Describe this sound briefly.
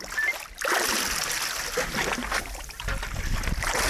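Sea water sloshing against a boat's hull, with wind buffeting the microphone.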